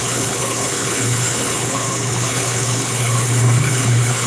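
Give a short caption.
2.2 kW spindle of a DIY CNC router milling mild steel dry with a 6 mm four-flute carbide end mill: a steady low spindle hum under harsh cutting noise, with a tone that rises and falls over and over as the tool works around the pocket.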